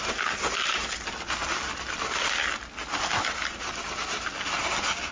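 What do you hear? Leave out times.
Dry stuffing-mix bread cubes poured from a crinkling packet into a bowl of crumbled cornbread and crackers.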